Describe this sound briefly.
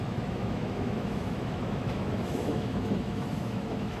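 Toronto subway train (TTC T1 car) heard from inside while running on open track.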